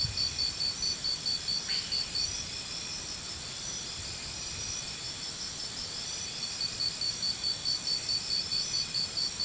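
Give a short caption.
Insects calling.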